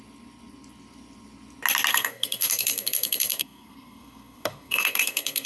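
Metal spoon stirring sauce in a small glass bowl, clinking rapidly against the glass, about eight clinks a second, in two runs: one about two seconds in and one near the end, with a single clink between.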